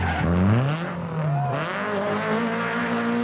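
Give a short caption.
Rally car's engine taking a bend flat out: the revs fall as it brakes into the corner.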